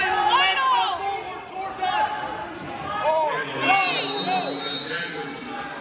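Sounds of a wrestling bout in a gymnasium: short high-pitched squeaks or cries that arch up and down in pitch, one cluster about half a second in and another about three and a half seconds in, over the hall's background noise.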